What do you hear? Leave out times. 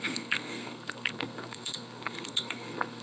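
A person chewing crunchy food close to the microphone.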